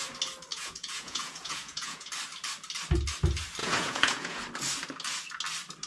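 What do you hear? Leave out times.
Hand trigger spray bottle squirting cleaner onto a bathtub in many quick, hissing squirts, one after another, with a few dull knocks in between.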